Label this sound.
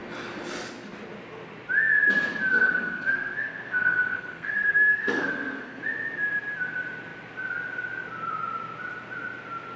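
whistling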